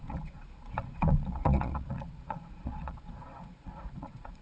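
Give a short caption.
Sea water slapping and sloshing against a kayak's hulls under a steady low rumble, with frequent short knocks and splashes, including a hooked jack splashing at the surface beside the hull.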